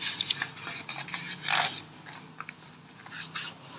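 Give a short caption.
Paper pages of a softcover book being turned by hand.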